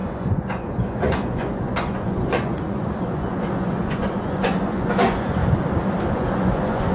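Scattered light clicks and metallic taps from hand tools and metal parts while a charcoal grill's lid hardware is fastened during assembly, over steady wind noise on the microphone.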